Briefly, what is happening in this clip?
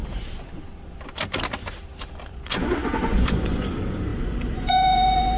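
2006 Mercury Mountaineer engine running, switched off with a click of the ignition key.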